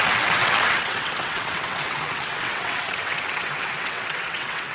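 Audience applauding at the end of a talk. It is loudest in the first second, then settles a little lower and slowly dies down.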